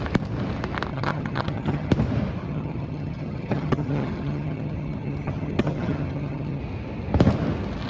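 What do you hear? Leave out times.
Aerial fireworks display.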